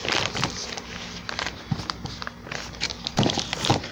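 Plastic courier mailer bag crinkling and rustling in irregular bursts as it is handled and turned over, with two sharper knocks about three and a half seconds in.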